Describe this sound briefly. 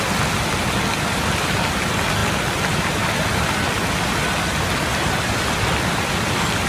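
Fountain jets spraying into a lake, giving a steady, even rushing of falling water over a low rumble.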